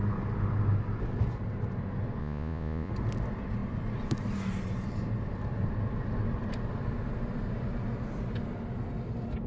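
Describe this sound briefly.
Steady low rumble of a car driving, heard from inside the cabin: engine and road noise, with a few short clicks and rattles.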